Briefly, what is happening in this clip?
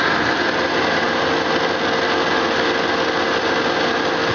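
Monarch Model K metal lathe running with a steady hum while a threading tool takes a light scratch pass at a 16 threads-per-inch setting.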